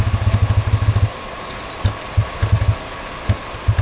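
A small engine puttering in the background at about ten low beats a second, cutting off a little over a second in; a few scattered low thumps follow.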